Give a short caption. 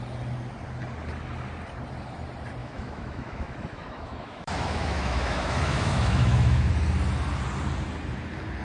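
Road traffic at a city intersection: a steady low engine and tyre rumble.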